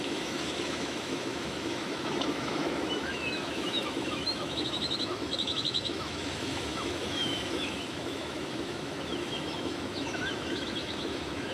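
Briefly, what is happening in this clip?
Steady rushing background noise with many short bird chirps and twitters scattered throughout.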